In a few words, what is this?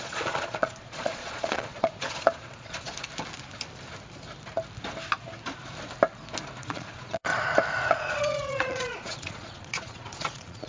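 rooster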